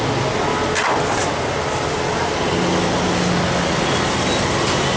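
A sharp clatter of kitchenware: one loud knock about a second in with a smaller one just after, as dim sum is moved from a metal steamer pan onto small plates. A steady low hum runs underneath.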